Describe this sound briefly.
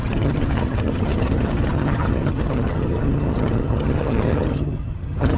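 Mountain bike riding over a dry dirt trail: steady wind buffeting on a rider-mounted camera's microphone, mixed with tyre and bike rattle over the rough ground.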